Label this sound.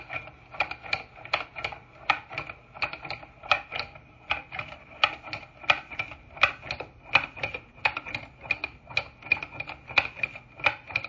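wooden automaton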